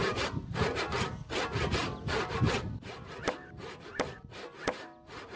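Four-wheel-drive vehicle's tyre spinning and churning in deep mud: an uneven, rough rasping with sharp irregular spatters.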